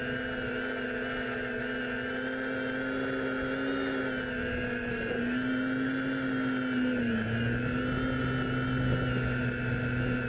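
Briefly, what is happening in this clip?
DJI F550 Flamewheel hexacopter's six brushless motors and propellers whining steadily in flight, heard from the GoPro on its frame. The whine shifts a little in pitch several times as the motor speeds adjust.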